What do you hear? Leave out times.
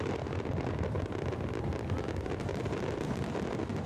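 Fireworks display: a dense, unbroken barrage of shell bursts, bangs and crackles over a continuous low rumble.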